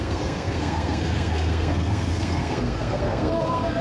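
Toyota Land Cruiser SUVs' engines running at low speed as they drive slowly in, a low rumble that is strongest in the first half.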